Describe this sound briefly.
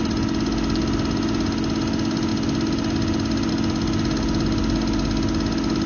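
Common-rail injector test bench running steadily during a Denso injector flow test, its high-pressure pump turning at 500 rpm with the rail held at 80 MPa. It makes an even machine hum with several steady tones.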